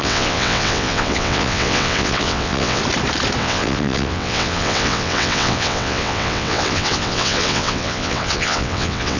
Soundscapes > Urban
Venise Gondola Lapping water
Small waves create splashes against gondolas, on a shore of Venice near San Marco's Square, Venice, Venice, winter 2025 in the morning. The evergoing shuttles make some low rumble in the background. AB omni stereo, recorded with 2 x EM272 Micbooster microphones & Tascam FR-AV2